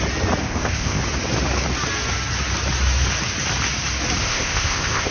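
Steady rushing noise aboard a moving tour boat: wind and churning water over a low engine rumble, with no single event standing out.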